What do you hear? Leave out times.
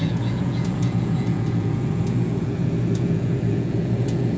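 A steady low mechanical hum with a rumble, unchanging throughout.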